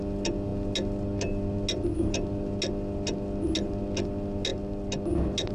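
A clock ticking evenly, about two ticks a second, over a low steady hum.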